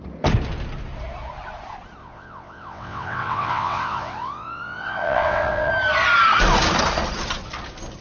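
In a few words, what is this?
siren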